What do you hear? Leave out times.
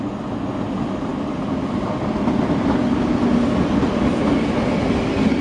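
A train moving on the tracks of a station throat.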